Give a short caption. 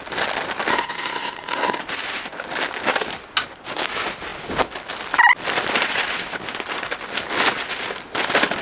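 Plastic bags of crackers crinkling and rustling as they are handled and packed, in irregular crackly spells.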